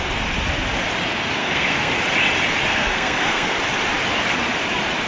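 Small waves breaking and washing up the sand at the water's edge: a steady hiss of surf that swells about two seconds in.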